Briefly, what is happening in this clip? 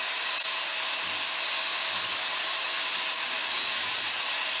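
Die grinder running at high speed with a steady high whine and a grinding hiss as it cuts into a BSA Bantam cylinder barrel, taking the lips out of the transfer and exhaust port edges.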